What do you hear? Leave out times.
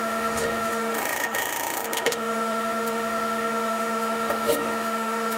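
Steady electrical hum made of several fixed tones, one of them pulsing faintly and regularly.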